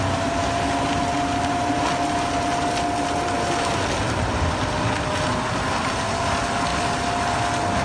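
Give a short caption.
AHWI tracked forestry mulcher working under load: its engine and spinning mulching head shredding brush and small trees. There is a steady rumble and a whine whose pitch dips and recovers several times.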